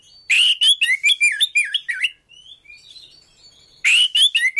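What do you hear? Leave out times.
Male Oriental magpie-robin singing loudly in bursts of rapid, varied whistled notes.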